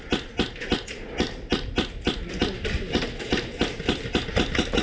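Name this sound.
airsoft gun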